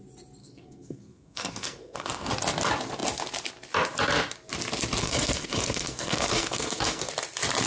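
Clear plastic bag crinkling as the plastic model kit sprues inside it are handled. It is quiet for the first second and a half, then comes an irregular run of crackling with several louder bursts.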